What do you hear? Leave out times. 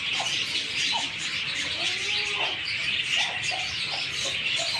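A flock of caged budgerigars chattering nonstop, with scattered short, lower bird calls mixed in.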